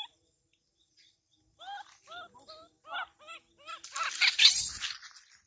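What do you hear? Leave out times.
Animal calls: short chirping cries repeated in quick bursts, with a few runs of sharp, loud pulses.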